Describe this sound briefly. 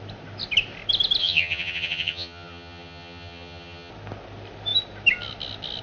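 Bird chirps and a rapid trill heard faintly from an old film soundtrack, over a steady low hum.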